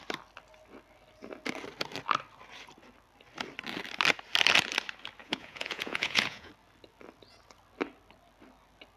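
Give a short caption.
Close-miked biting, crunching and chewing of a crunchy snack: sharp cracks at irregular intervals.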